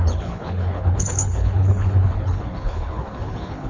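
A few short, sharp, high chip notes, two close together about a second in, typical of a northern cardinal's chip call, over a steady low rumble.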